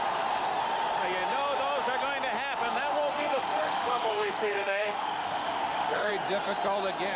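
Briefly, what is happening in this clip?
Stadium crowd cheering in a steady roar, with shouted voices rising out of it now and then.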